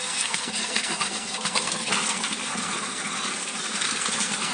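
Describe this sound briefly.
A steady rush of water jetting from the outlet hose of a 60 V brushless multistage submersible solar pump and splashing into a barrel of water, running at full flow.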